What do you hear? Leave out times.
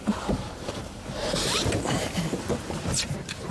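Rustling and light knocks of a person climbing out of a small car through its open door.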